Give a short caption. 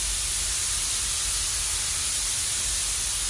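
Compressed-air paint spray guns hissing steadily as paint is sprayed onto a vehicle body, over the low steady rumble of the spray booth's ventilation. The hiss starts at once as the spraying begins.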